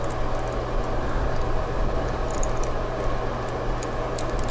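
A few light metallic clicks and taps as small steel tooling is handled and fitted at a lathe's tailstock turret, over a steady low hum.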